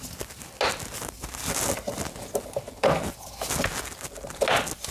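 Plastic spring clips on a Hyundai Getz's air filter housing being snapped shut by hand to lock the cover down over a new filter: three sharp clicks, about a second in, about three seconds in and near the end, with softer handling noise between.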